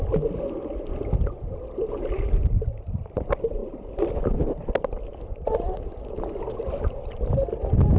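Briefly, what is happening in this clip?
Underwater sound from a submerged camera: a muffled, uneven low rumble and slosh of water moving around it, with occasional short clicks.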